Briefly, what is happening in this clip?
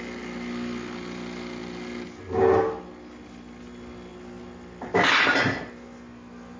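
Breville espresso machine's newly replaced vibratory water pump humming steadily as it pushes water through the portafilter for an espresso shot.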